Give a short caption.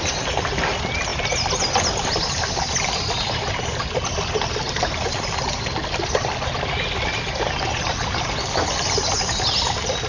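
Small stream trickling and burbling steadily.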